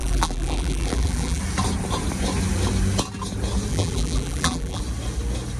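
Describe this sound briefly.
Long metal ladle scraping and knocking against a large iron wok as eggs are stirred and broken up, frying and sizzling in oil, with sharp clacks several times.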